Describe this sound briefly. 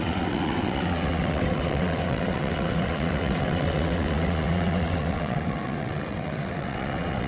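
Steady drone of a mining drill rig's engine and machinery.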